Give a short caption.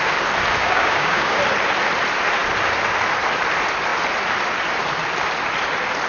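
Theatre audience applauding steadily for a ballerina's bow, slowly tapering off.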